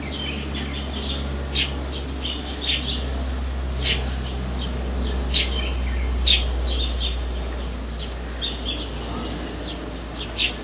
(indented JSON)
{
  "title": "No., Lane, Minxiang Street, East District, Hsinchu City, Taiwan - Lunchtime at Jin Shin Lake",
  "date": "2019-07-26 12:48:00",
  "description": "From within a covered park-bench area overlooking the lake, ducks, other birds and people pass the time, as the lunch hour concludes. Stereo mics (Audiotalaia-Primo ECM 172), recorded via Olympus LS-10.",
  "latitude": "24.78",
  "longitude": "121.01",
  "altitude": "82",
  "timezone": "Asia/Taipei"
}